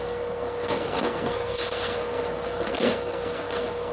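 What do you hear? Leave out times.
Knife blade cutting the packing tape on a cardboard box, with scattered scrapes and taps.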